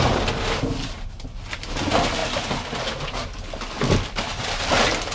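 Plastic trash bags and loose garbage rustling and crinkling as they are pushed aside by hand inside a metal dumpster, with several louder rustles and shoves along the way.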